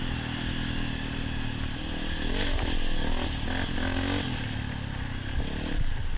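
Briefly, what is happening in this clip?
Honda CRF250F dirt bike's single-cylinder four-stroke engine revving up and down as it is ridden off-road, the throttle opened and closed again and again. Clatter from the bike runs under the engine.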